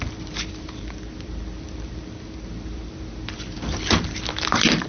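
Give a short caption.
Hands squishing and poking a large mass of glossy slime, the trapped air popping and crackling in irregular sharp clicks.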